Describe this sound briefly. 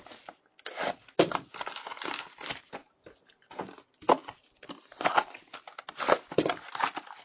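Foil wrappers of 2017 Contenders Optic football card packs being torn open and crinkled by gloved hands, in irregular crackly bursts.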